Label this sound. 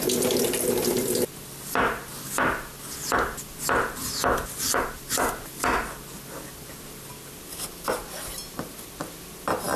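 knife chopping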